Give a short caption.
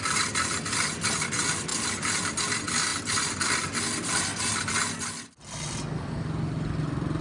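Manual chain hoist being worked by its hand chain: the chain runs clattering through the hoist with rapid, even clicking as a heavy truck tyre is lifted on its chains.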